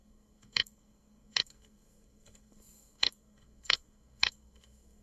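Computer mouse and keyboard clicks: five sharp, separate clicks at uneven spacing, from mouse button presses and key presses while edges are selected and faces filled in a 3D modelling program.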